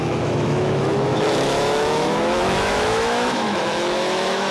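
Two classic racing motorcycles accelerating hard out of a bend. Their engines rise in pitch, and one drops for a gear change about three and a half seconds in before climbing again.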